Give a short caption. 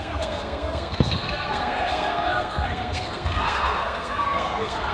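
Sports hall hubbub: many players' voices overlapping, with dodgeballs bouncing on the wooden floor now and then.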